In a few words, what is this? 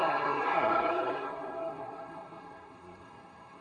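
train horn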